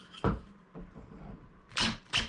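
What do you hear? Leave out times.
Cordless drill boring holes through a wooden ledger.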